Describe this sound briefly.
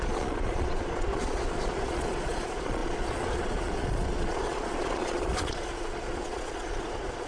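Electric bicycle being ridden at speed: wind rumble on the microphone and tyre noise on rough asphalt, with a steady hum that sounds like the e-bike's motor underneath.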